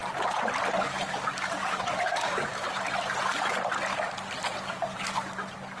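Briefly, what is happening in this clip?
Water trickling and lapping, with many small splashy clicks.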